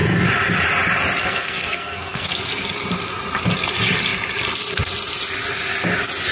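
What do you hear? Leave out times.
Water running from a tap into a salon shampoo bowl as a child's hair is rinsed, fairly quiet and steady.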